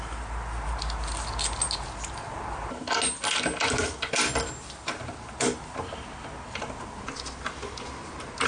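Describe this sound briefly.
Scattered light clicks, taps and rubbing of metal and wood as a metal cabinet knob and its screw are handled and a mirror and wooden blocks are set into a wooden cabinet door.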